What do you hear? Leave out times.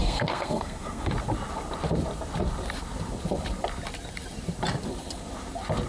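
Wooden fishing boat's inboard engine running with a steady low drone, with irregular knocks on the boat throughout.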